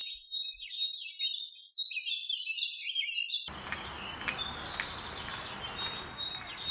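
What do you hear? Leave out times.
Several birds singing, a dense run of quick chirps and trills.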